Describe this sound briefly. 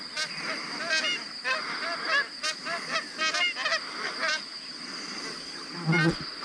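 A flock of magpie geese calling, many honks repeating and overlapping.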